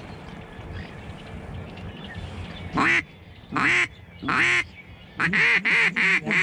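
Duck call blown by a hunter: three separate quacks about a second apart, starting about two and a half seconds in, then a quick run of five shorter quacks near the end.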